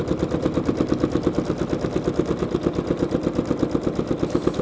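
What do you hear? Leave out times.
Janome Skyline S9 sewing machine running steadily at speed, its needle stitching in a rapid, even clatter while free-motion thread painting a quilt.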